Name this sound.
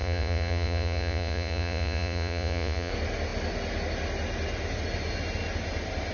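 diesel locomotive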